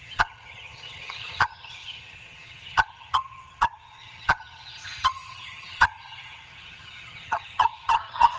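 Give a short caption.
Turkey yelping.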